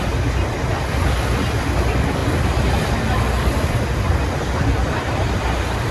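A boat's engine running with a steady low rumble, mixed with water rushing past the hull and wind on the microphone.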